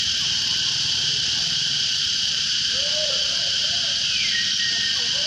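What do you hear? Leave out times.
Steady, high-pitched insect chorus, unbroken throughout.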